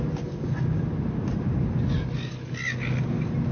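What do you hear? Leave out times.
A boat's engine running with a steady low drone.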